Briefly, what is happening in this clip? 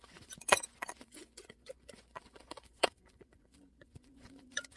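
Rapid, irregular clicks and knocks of laboratory glassware being handled as a glass funnel and a three-neck round-bottom flask are loaded, sped up with the time-lapse footage.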